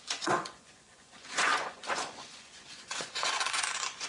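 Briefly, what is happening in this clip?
Scissors snipping through construction paper, mixed with the scratch of a crayon colouring on paper and paper rustling.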